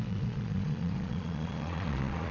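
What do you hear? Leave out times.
Performance car engines revving and accelerating past on a street, their pitch rising and falling.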